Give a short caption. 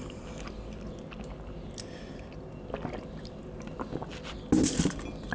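A quiet stretch of faint mouth and handling sounds while a drink is taken from a glass.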